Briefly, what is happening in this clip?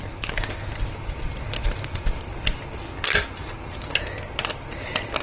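Mostly near silence, with faint scattered clicks and scrapes of a screwdriver turning the centre screw of a plastic Rubik's cube and the cube being handled.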